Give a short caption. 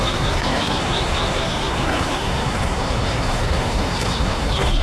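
Small birds singing in forest.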